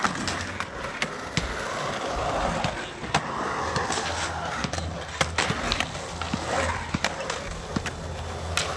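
Skateboard wheels rolling and carving on the smooth concrete of a pool bowl: a continuous rumble, dotted all through with sharp clicks and knocks.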